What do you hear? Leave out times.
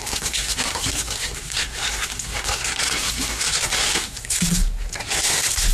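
Plastic shrink wrap crinkling and a cardboard trading-card box being torn open by hand.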